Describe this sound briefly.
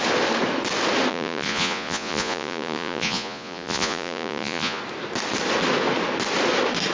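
Consumer firework cake (battery) firing a rapid, continuous series of shots: comets launch and burst with sharp bangs in quick succession.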